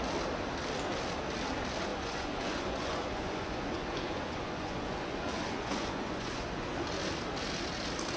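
Steady, even background noise of a busy airport terminal hall, with no distinct events standing out.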